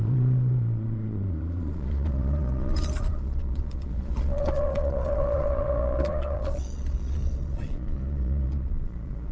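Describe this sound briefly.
Diesel pickup truck driven hard through a slalom.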